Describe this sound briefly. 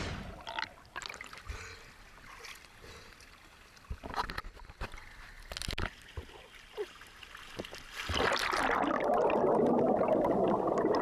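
Water churning and bubbling around an underwater camera, muffled.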